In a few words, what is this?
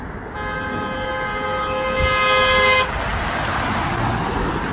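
car horn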